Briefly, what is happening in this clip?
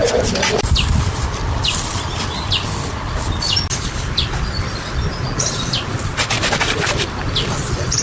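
Small birds chirping, with a couple of rapid trills, over faint outdoor background noise.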